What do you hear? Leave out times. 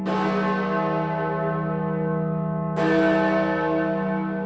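Great George, a large swinging tower bell, tolling.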